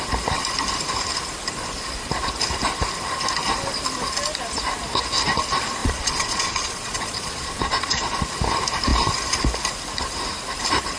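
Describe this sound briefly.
Irregular light pattering and clicks over a faint steady hiss, from a rowing eight under way on the water.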